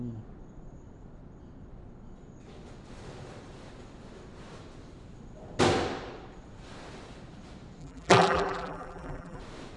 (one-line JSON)
{"title": "Chicago Line Cruises ticket office, Chicago, IL, USA - A Chicago Line Cruises ticket office", "date": "2017-06-09 07:52:00", "description": "7:52 AM Chicago Line Cruises employee enters empty ticket office and waiting room with large bags of ice, bangs then loosen cubes before pouring into the drinking water urns", "latitude": "41.89", "longitude": "-87.62", "altitude": "185", "timezone": "America/Chicago"}